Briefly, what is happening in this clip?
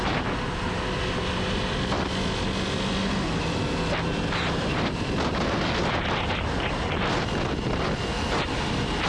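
Kawasaki 400 motorcycle at road speed: its engine running steadily under a loud rush of wind on the camera microphone.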